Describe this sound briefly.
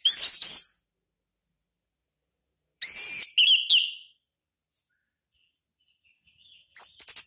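Orange-headed thrush singing.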